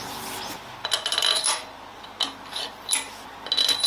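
Steel cylinder-head bolts for a Kent engine clinking against one another in a gloved hand and against the cylinder head as they are set in place. A scattered series of light metallic clinks with a brief high ring, bunched about a second in and again near the end.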